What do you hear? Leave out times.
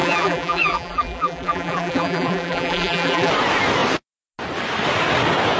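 Surf washing and breaking on a beach.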